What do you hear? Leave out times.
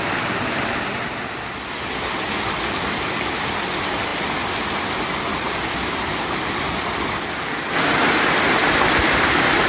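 Small rocky stream running over stones with a small waterfall splashing into a pool: a steady rush of water.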